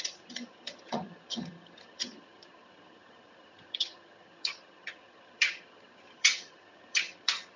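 A dozen or so sharp, separate plastic clicks, irregularly spaced and louder in the second half: a nylon cable tie being fastened around a corded drill's body to hold its chuck key, the strap clicking through the tie's ratchet as it is pulled tight, with the key and drill handled.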